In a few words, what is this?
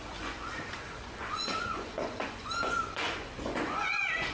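cat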